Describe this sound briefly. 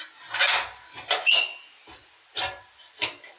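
Clunks and clatter from a small cast-iron wood stove's door being shut and latched while the fire is lit.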